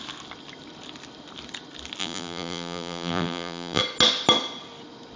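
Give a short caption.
Cake batter being folded in a glass mixing bowl with a spatula.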